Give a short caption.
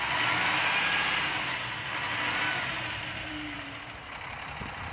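Diesel engine of a 2007 International 7600 tandem-axle truck idling steadily.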